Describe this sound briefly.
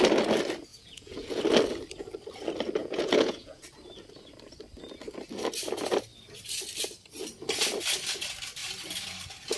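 Plastic toy dump truck rolling and scraping over gritty dirt, in irregular bursts of crunching with short pauses between.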